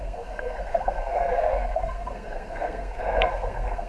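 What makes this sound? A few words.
underwater noise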